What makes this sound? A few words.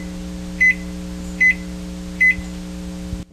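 microwave oven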